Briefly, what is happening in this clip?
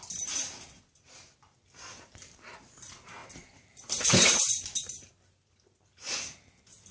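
A large dog making short, irregular noises as it moves about, in many brief bursts.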